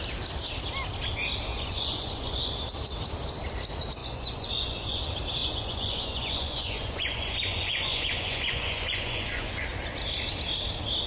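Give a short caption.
Several songbirds chirping and trilling over a steady low background rumble.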